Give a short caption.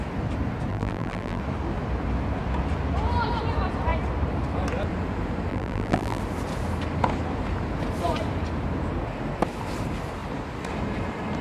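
Tennis ball struck by junior players' rackets during a rally on a clay court.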